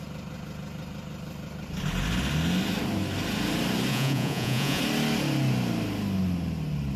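Toyota HiAce Grandia's 1KD 3.0-litre four-cylinder turbodiesel, heard at the tailpipe, idling and then revved up about one and a half seconds in. It holds high revs with the pitch rising and then falling, and drops back to idle near the end. This is a free rev to check the exhaust for smoke.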